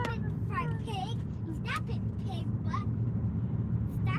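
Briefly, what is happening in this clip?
Steady low rumble of a car's road and engine noise heard from inside the cabin while driving, with short snatches of voices over it.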